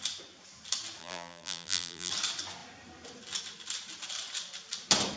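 Fast, irregular clicking and clacking of a 3x3 speedcube being turned at speed during a timed solve. Just before the end comes one louder slap as the cube is set down and the hands hit the stackmat timer to stop it.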